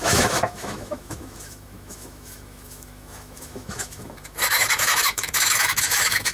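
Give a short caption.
A small hand file rasping on a metal piece clamped in a bench vise, in several runs of rapid back-and-forth strokes.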